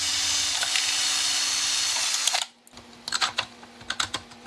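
A steady hiss with a faint low hum for about two and a half seconds that cuts off abruptly. Then light, scattered clicks and clacks of hard plastic parts being handled during the disassembly of a 3D-printed gearbox.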